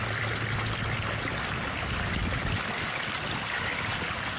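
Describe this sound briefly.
Shallow stream water sloshing and trickling as hands grope through the streambed for river mussels.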